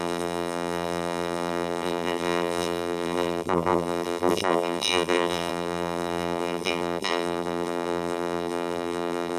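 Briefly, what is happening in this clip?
Steel knife and fork clinking and scraping against a china plate while cutting a soft piped potato.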